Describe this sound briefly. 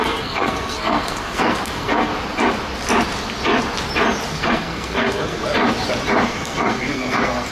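LMS Black Five 4-6-0 steam locomotive 44871 working slowly.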